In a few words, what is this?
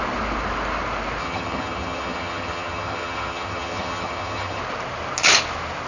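firework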